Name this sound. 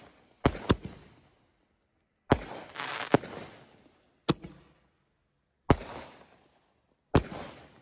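fireworks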